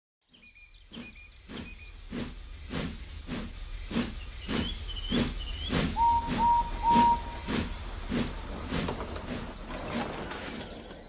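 Steam locomotive chuffing at a steady pace, about one and a half chuffs a second, with hiss and a low rumble; it fades in, swells and fades away again. About halfway through, the whistle gives three short toots, and birds chirp now and then.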